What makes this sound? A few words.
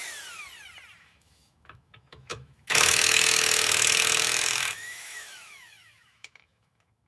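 impact wrench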